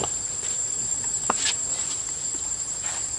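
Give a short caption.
Steady high-pitched drone of insects in the surrounding vegetation.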